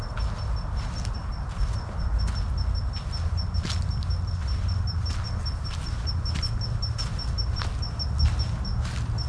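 Footsteps crunching on a dirt trail strewn with dry leaves at a steady walking pace, about three steps every two seconds, over a low rumble. A thin, high chirping pulses several times a second throughout, pausing briefly near the end.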